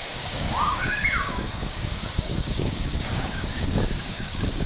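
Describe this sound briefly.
Water rushing and sloshing through an enclosed fibreglass water-slide tube as inflatable rings slide down it, with a rough, rumbling hiss.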